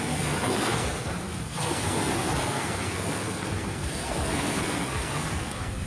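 Small waves washing in at the water's edge, in several swells, with wind buffeting the microphone and a jet ski's engine faintly humming offshore.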